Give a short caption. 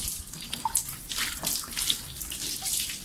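Water splashing and dripping over a scooter's plastic body panels and floorboard and onto wet floor tiles as it is washed by hand, in uneven splashes.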